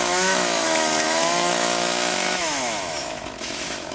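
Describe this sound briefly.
Chainsaw engine running hard and revving up and down over and over as it cuts.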